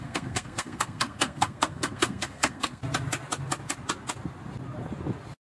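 A handheld wooden pounder rapidly tapping a black shoe sole pressed onto a sheet of leather over a stone block, about five taps a second. The tapping stops shortly before the end, over a steady low hum.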